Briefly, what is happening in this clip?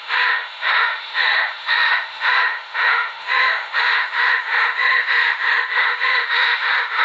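Steam exhaust chuffs from the sound decoder of an HO-scale Precision Craft Models Reading T-1 locomotive.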